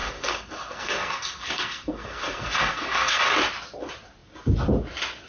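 Crispy deep-fried pork skin crackling and crunching as it is broken off a fried pig's head by hand and chewed, in a string of crackles that is densest about three seconds in. A dull thump comes about four and a half seconds in.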